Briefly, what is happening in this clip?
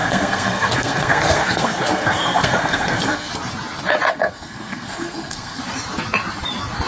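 Cooking sounds: about a dozen quick, sharp knocks in a row.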